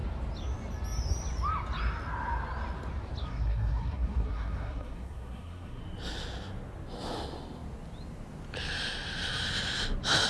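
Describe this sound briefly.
A woman crying with her hands pressed over her mouth, muffled gasping sobs coming in breathy gusts.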